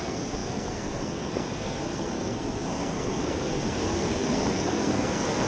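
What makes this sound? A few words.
ocean surf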